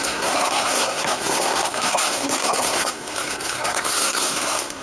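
Paper packaging being handled: a padded kraft mailer and tissue-and-paper-wrapped gifts rustling and crinkling as they are pulled out, with small crackles and clicks scattered throughout.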